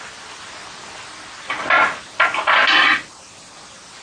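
Metal rings of a dreamcatcher frame knocking and rattling as the frame is handled: one sharp knock about halfway through, then a brief clatter of several quick knocks, over in about a second and a half.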